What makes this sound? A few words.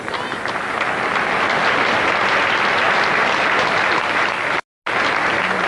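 applause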